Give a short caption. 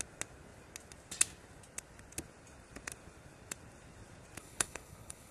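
Small twig fire crackling in a Firebox stove: irregular sharp pops and snaps, a few louder ones, over faint low noise.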